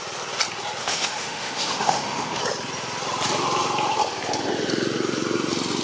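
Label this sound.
engine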